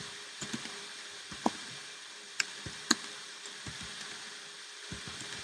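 Typing on a computer keyboard: about a dozen irregular keystroke clicks, a few sharper than the rest, over a steady hiss and faint hum.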